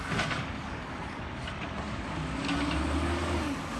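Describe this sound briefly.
Peterbilt 320 automated side-loader garbage truck running and creeping along.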